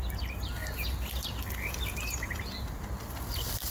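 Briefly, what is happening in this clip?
Small birds chirping faintly in short, quick calls over a steady low rumble.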